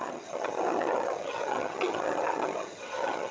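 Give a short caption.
Long metal spoon stirring rice and water in a metal cooking pot, scraping and knocking against the pot's sides.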